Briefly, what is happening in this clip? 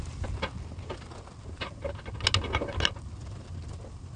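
Metal spoon pressing and patting grated potatoes flat in a nonstick frying pan: faint scattered taps and scrapes.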